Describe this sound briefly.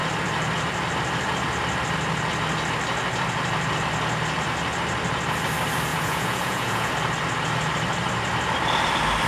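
V/Line VLocity diesel railcar idling steadily at the platform.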